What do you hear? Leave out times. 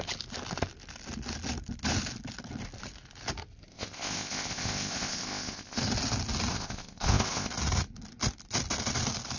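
Hook side of wide black Velcro tape dragged across another hook side, hook on hook, giving a continuous crunchy scratching in repeated strokes broken by short pauses.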